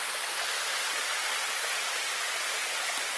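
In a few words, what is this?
stream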